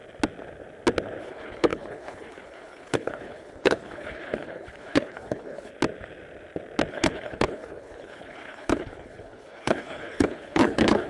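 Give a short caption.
Fireworks going off: aerial shells bursting in the sky, heard as many sharp bangs and pops in quick, irregular succession over a continuous crackling haze.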